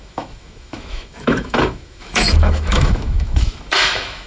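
Jangling, clattering handling noise and footsteps while walking through a doorway, with a sharp door knock near the end.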